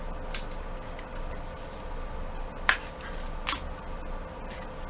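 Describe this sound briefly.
Trading cards being handled and sorted by hand: a few short, faint card slides and clicks. Underneath them runs a steady faint hum.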